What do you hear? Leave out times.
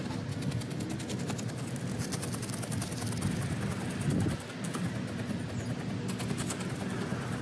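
Coarse gritty bonsai soil mix crunching and rattling in a plastic pot as a chopstick is pushed in and worked around the roots, in irregular scrapes with a few louder bursts, over a steady low hum.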